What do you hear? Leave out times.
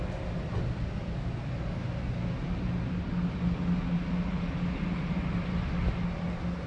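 City street ambience with road traffic running steadily.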